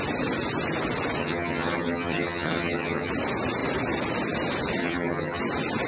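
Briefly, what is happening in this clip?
Waterfall.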